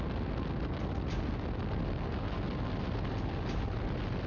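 Steady wind rush buffeting a helmet-mounted camera on a motorcycle cruising at road speed, heaviest in the low end, with the bike's running noise buried underneath.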